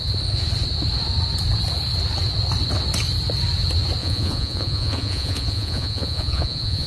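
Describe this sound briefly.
A steady, high-pitched drone of insects, one unbroken tone, with low rumbling beneath.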